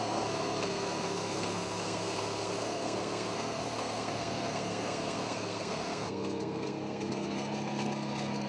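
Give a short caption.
Four-legged robotic pack mule (DARPA LS3-type) walking, its onboard engine and hydraulic power unit running with a steady, buzzing drone like a chainsaw. The drone changes pitch abruptly several times where the footage is cut.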